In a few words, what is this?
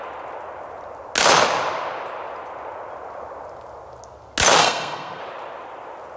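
gunshot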